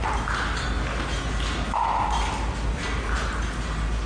Dripping roof, Derelict games hall, Spreepark
Drips falling onto stone, metal and wood in the derelict games hall. Derelict former East Berlin fun fair now abandoned, overgrown and completely surreal.
Berlin, Germany, 10 December 2011